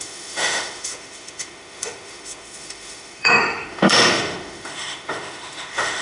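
Cast steel chuck backing plate being pushed onto and seated against a lathe spindle nose taper, test-fitting it for contact. Two sharp ringing metal clanks about half a second apart near the middle, with lighter metal-on-metal knocks and scrapes before and after.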